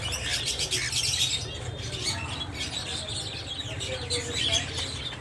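A flock of caged cockatiels calling, a dense, continuous chatter of short chirps and squawks, over a steady low hum.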